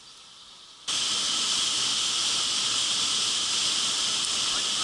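Steady rush of a shallow stream flowing over pebbles, a loud, even hiss that starts abruptly about a second in after a quieter stretch.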